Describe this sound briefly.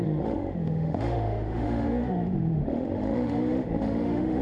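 Motocross bike engine heard from on board while riding a dirt track, loud throughout, the revs rising and falling over and over as the throttle is opened and shut.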